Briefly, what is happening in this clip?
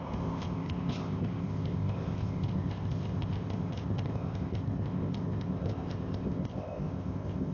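A car's engine and tyre noise, heard from inside the cabin while driving on a rough mountain road: a steady low hum with a hiss of road noise and light scattered clicks.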